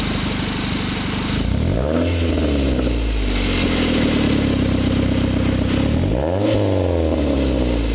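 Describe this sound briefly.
2004 Mazda3's four-cylinder engine heard through a Mazdaspeed3 cat-back exhaust with a race pipe in place of the catalytic converter. It idles.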